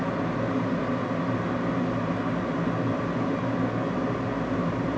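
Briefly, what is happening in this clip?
Polaris PWK 1775CGLD glass electric kettle heating water, a steady rumbling hiss of bubbles forming as the water nears the boil.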